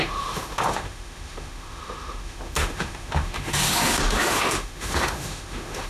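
Cardstock being handled and cut on a paper trimmer: a few light clicks and taps, a sharper click near two and a half seconds in, then about half a second of scraping swish as the trimmer blade is drawn through the card.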